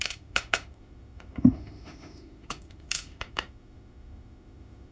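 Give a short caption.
Small lock key pins and the brass lock plug clicking and tapping against a plastic pin tray as the pins are set out into its slots: about a dozen light, irregular clicks in small clusters.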